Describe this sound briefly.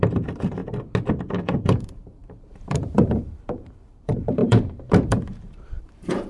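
Irregular knocks and clunks as tools and bolt hardware are handled on a jon boat while a stabilizer is being bolted on, coming in several short clusters with quiet gaps between.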